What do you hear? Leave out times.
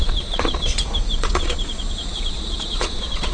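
Thick tomato broth simmering in a clay pot, with irregular bubbling pops.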